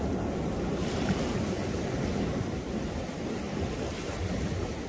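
Ocean surf: waves breaking and washing through shallow water in a steady rush, loud enough to drown out speech.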